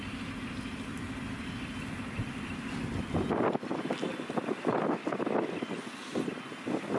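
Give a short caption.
Open coal wagons rolling slowly past during shunting.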